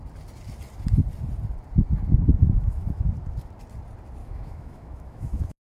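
Footsteps on a forest floor: a run of soft, low thuds, heaviest about two to three seconds in.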